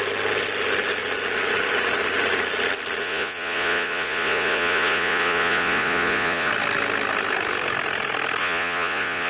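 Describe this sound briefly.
Case IH 956 XL tractor's six-cylinder diesel engine working under load while ploughing.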